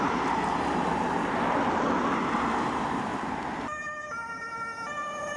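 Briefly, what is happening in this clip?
German two-tone emergency horn (Martinshorn) on a fire service vehicle, alternating between its high and low notes as the vehicle drives away and slowly fades.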